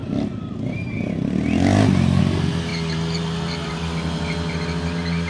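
Motorcycle engine revving: it rises about one and a half seconds in, then is held at high revs with a steady tone while the rear tyre spins in a burnout.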